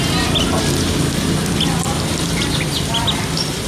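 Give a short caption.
Ducklings peeping: many short, high chirps scattered throughout.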